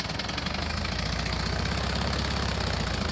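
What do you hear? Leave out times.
A 1964 VW Beetle's air-cooled flat-four engine idles after just catching, firing on a new distributor, cap and plug wires. Its speed rises and falls a few times as the timing and idle are set.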